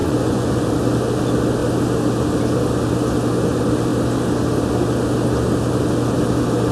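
Aquarium filter running with a steady hum.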